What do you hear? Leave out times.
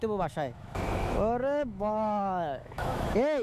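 A man's voice talking over the steady low rumble of a motorcycle being ridden in traffic: engine and wind noise.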